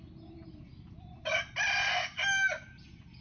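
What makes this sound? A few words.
rooster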